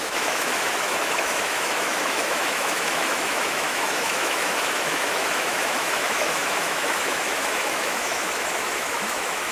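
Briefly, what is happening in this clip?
Shallow, rocky river running steadily over stones.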